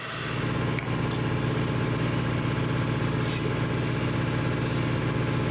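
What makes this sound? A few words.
hammer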